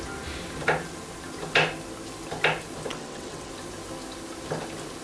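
Chopped onions frying in olive oil in a pan: a faint sizzle broken by a handful of short, sharp spits of oil about a second apart.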